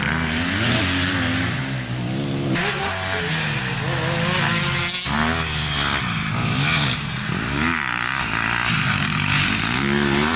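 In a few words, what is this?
dirt bike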